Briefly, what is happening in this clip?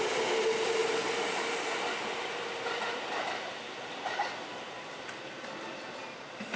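Kintetsu electric commuter train pulling out: its traction motors whine, rising in pitch as it picks up speed, over the rumble of its wheels. The sound fades as it draws away.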